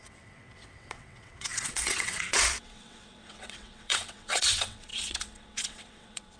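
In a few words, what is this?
metal tools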